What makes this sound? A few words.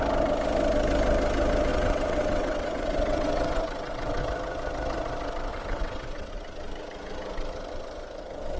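car engine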